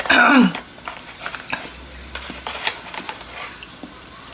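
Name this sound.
slurping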